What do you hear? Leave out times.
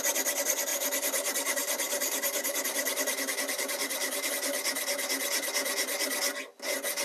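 Diamond whetstone on the guide rod of a Ruixin Pro RX-008 sharpener being worked back and forth along a clamped steak knife blade.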